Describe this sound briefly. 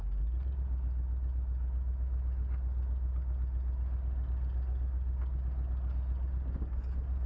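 A 1977 Jeep Cherokee's engine running as the truck drives a rough dirt track, a steady low drone that shifts several times as the throttle changes.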